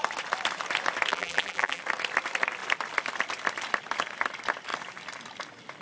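Audience applauding, with dense hand claps that thin out and fade near the end.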